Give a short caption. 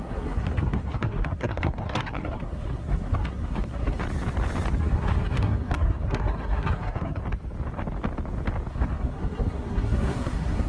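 Loud, steady wind rush buffeting a phone's microphone while riding a motorbike, a deep rumbling roar with no clear engine note standing out.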